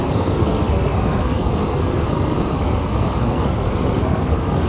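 Niagara Falls' water pouring over the brink: a loud, steady, unbroken rush, heaviest in the low end.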